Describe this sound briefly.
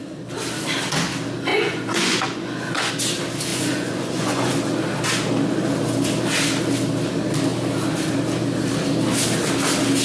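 Aikido sword-taking practice on tatami mats.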